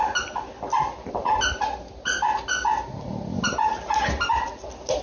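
Siberian husky puppy yipping and barking in play, short high-pitched yaps in quick clusters of two or three, repeated every second or so.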